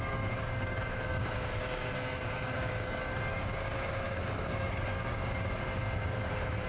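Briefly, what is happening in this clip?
Truck running at a steady highway cruise: a constant low drone with a steady engine and drivetrain whine that drifts slightly in pitch.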